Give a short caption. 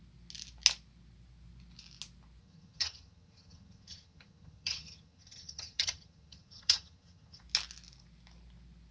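Jointed wooden bluegill lure waggled in the hand, its hinged body segments knocking together in light, irregular clicks, about a dozen in all.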